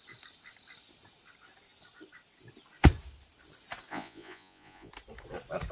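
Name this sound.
knocks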